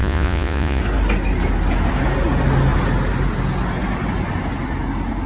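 Road traffic noise, with a steady low rumble from a motor vehicle running nearby.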